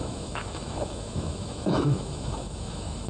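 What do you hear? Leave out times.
Hushed snooker arena.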